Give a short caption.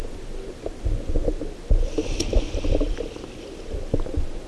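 Muffled underwater sound heard through a submerged camera.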